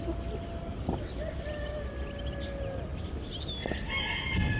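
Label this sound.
rooster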